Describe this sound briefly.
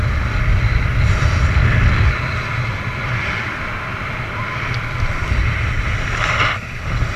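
Airflow of paraglider flight buffeting an action camera's microphone.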